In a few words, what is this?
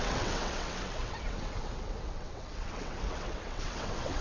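ocean waves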